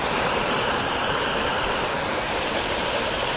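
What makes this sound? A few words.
creek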